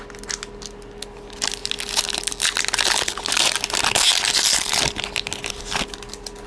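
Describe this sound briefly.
Foil wrapper of a Magic.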